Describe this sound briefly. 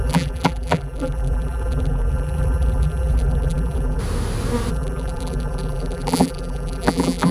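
Honeybees buzzing steadily around an open hive. Sharp knocks cut through it.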